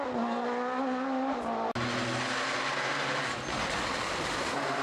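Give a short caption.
Rally cars on a tarmac stage, among them a BMW M3 E30 with its four-cylinder engine, one after another, revving hard up and dropping back again and again as they brake, change gear and accelerate through the corners.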